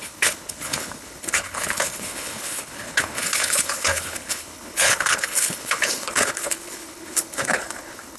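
Irregular crunches and knocks with a few sharp clicks, the handling noise of hands-on work with no steady machine running.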